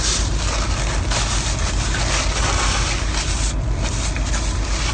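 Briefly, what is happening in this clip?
Low steady hum of a car idling, heard from inside the cabin, with soft sounds of chewing now and then.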